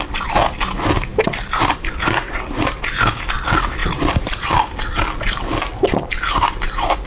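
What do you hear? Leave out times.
Close-up chewing of hard, crunchy blue ice-like chunks.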